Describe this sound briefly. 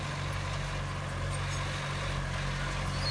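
Small crawler bulldozer's diesel engine running steadily as the blade pushes dirt and rock.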